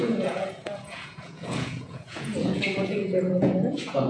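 People talking among themselves, with a few light clicks in between.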